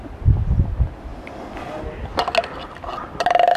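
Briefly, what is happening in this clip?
Metal spoon clinking rapidly against a container, in about five short runs of sharp ringing clicks, with a few low thumps between them.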